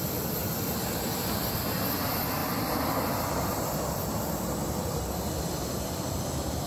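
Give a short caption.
Copa Airlines Boeing 737 taxiing past with its twin CFM56 turbofan engines running.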